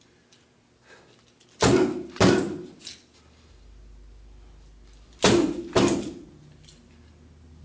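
Nunchaku striking hand-held padded strike pads: two sharp smacks about half a second apart, then another pair about three and a half seconds later.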